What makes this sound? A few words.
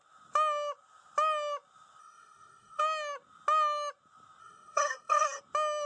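predator call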